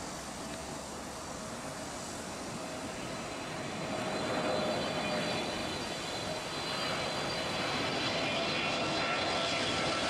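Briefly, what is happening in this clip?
Jet engines of an EVA Air Boeing 777-300ER on final approach, gear down, as it flies overhead.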